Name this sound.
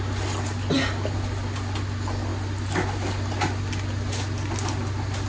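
cup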